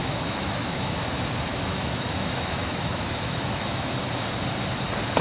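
Steady room tone and recording hiss with a faint, constant high-pitched whine, and a single short knock near the end; no distinct sound from the exercise stands out.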